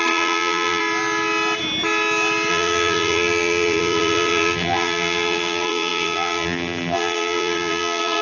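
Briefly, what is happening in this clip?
A vehicle horn held down almost without pause: a steady blare of two notes at a fixed pitch, broken by about six short knocks.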